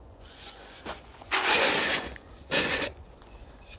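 Screw-top lid of a Vargo Titanium BOT bottle-pot being worked open and pulled off: rubbing and scraping, with a louder stretch about halfway through and a shorter one near three seconds.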